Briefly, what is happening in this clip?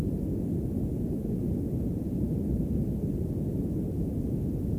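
Padded white noise: a steady, slightly muffled rush of noise with the hiss of its top end cut away, leaving a deep, even rumble that does not change.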